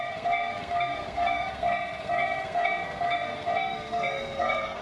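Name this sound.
crossing bell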